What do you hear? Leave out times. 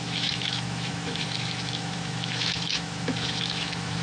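Hands kneading and squeezing raw ground meat for meatloaf: soft, irregular wet squishing sounds, over a faint steady hum.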